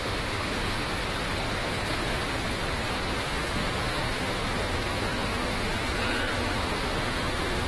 桃米紙教堂, 埔里鎮, Taiwan - Rainy Day
Rainy Day, The river
Puli Township, 桃米巷54號, 25 March